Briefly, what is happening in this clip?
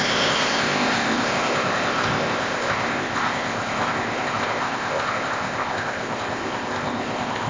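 H0 scale model train running: a Re 4/4 II electric locomotive's small motor whirring and the wagons' wheels rattling on the track.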